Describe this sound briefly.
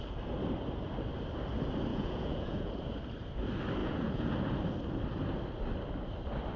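Wind buffeting the microphone over the rush and slap of water under a windsurf board on the move.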